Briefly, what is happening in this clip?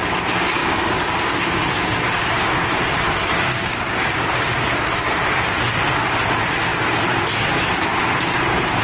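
Steady mechanical running of a concrete mixer's motor and turning drum.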